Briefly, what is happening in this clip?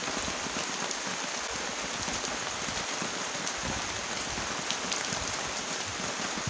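Steady rain falling, with many small drops striking the leaves of a spiky garden plant.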